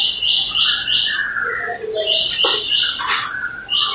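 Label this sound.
bird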